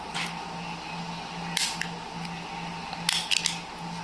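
A few sharp plastic clicks and taps, with a quick cluster near the end, as Oakley Sutro sunglasses are handled and the frame is flexed to work the lens out. Under them runs a steady low hum that throbs about twice a second.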